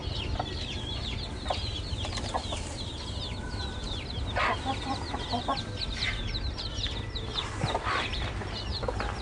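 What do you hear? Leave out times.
Chickens clucking on and off, with faint high chirping and scattered small knocks.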